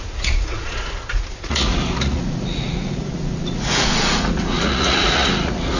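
Light clicks and rustling as an AIO liquid cooler's CPU water block and its tubing are handled and set in place inside a PC case.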